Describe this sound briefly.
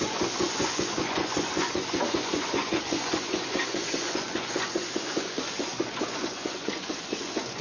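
1917 Farquhar steam traction engine running, with a fast, even chuffing beat over a hiss of escaping steam.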